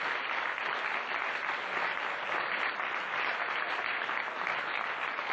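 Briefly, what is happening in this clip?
Audience applauding: many hands clapping at once in sustained applause.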